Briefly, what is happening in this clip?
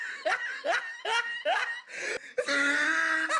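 A person laughing hard.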